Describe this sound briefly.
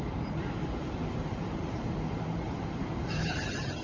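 Hong Kong Light Rail Phase 1 light rail vehicles running on the track with a steady low rumble.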